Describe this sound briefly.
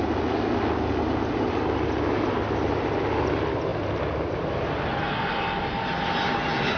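Aircraft engines running loud and steady.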